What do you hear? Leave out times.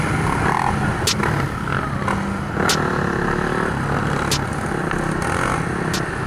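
Dirt bike engines running on the move, recorded from a riding bike, with several short sharp clicks.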